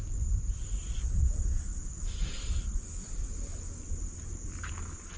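Insects chirring in a steady high-pitched drone, with a low rumble underneath.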